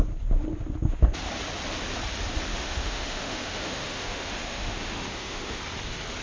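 A few footsteps on a dirt trail, then the steady rush of a small waterfall splashing onto rocks, which cuts in suddenly about a second in.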